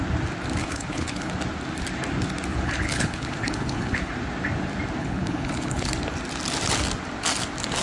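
Thin clear plastic bag crinkling and crackling as it is handled and pulled open around stacked bangles, a dense run of small crackles that grows louder about six and a half seconds in.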